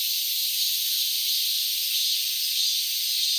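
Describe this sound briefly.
Steady, loud, high-pitched chorus of summer insects in woodland, unbroken throughout.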